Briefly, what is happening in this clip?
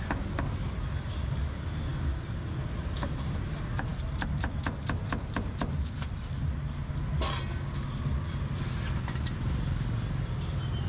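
Meat cleaver chopping meat on a thick round wooden chopping block.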